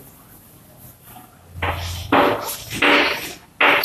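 Chalk scratching on a chalkboard as words are written, in a few short strokes in the second half, with a sharper tap at the end.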